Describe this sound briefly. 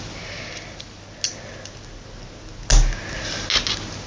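Small LEGO plastic pieces clicking and knocking as they are handled on a table: a handful of separate clicks, two with a light bump.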